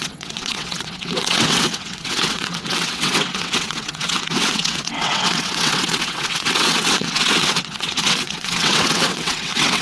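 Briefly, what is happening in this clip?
Plastic packaging crinkling and rustling as it is handled and opened, a near-continuous run of crackles with short pauses.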